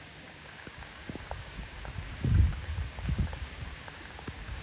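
Heavy rain pouring down onto parked cars and wet pavement as a steady hiss. A few low rumbling thumps come through about halfway in, louder than the rain.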